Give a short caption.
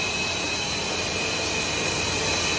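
Stretch film machine running, with its winder turning rolls of film: a steady mechanical drone with high, steady whines over it. A couple of knocks come in the latter part.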